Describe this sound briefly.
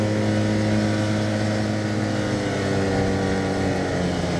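2014 Arctic Cat side-by-side UTV engine running as it drives, heard from inside the open cab.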